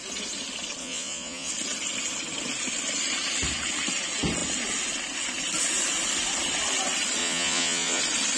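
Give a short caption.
Chicken pieces deep-frying in hot oil in a cast-iron kazan over a wood fire: a steady, loud sizzle, with a few dull knocks along the way.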